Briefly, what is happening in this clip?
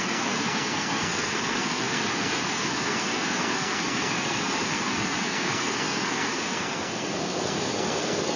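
Flash-flood torrent of muddy water rushing over rocks.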